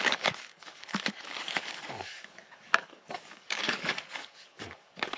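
Small plastic food packets rustling and crinkling as they are handled, in a run of irregular short strokes, with one sharp click about two and a half seconds in.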